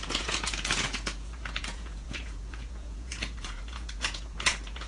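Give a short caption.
Foil blind-bag toy packaging crinkling and crackling as it is handled, in many small irregular clicks.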